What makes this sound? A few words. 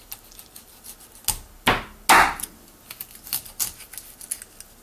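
kitchen knife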